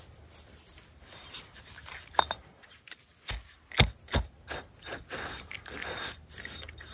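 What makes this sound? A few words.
brick on gravel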